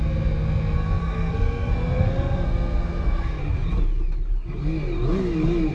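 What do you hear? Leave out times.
Sport motorcycle engine heard from the rider's own bike, a Triumph Daytona, at track speed.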